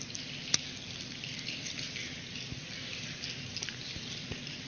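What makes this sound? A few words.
communion cup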